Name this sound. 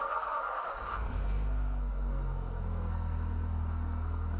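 car engine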